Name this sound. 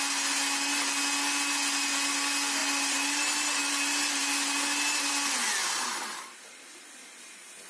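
blender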